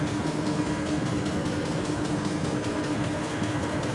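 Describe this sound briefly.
FL Smithe RA WA envelope folding machine running at production speed: a fast, even mechanical clatter over a steady hum as envelopes are folded and delivered.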